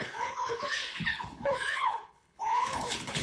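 A baby and an adult laughing in bursts, with the sound dropping out briefly about two and a half seconds in.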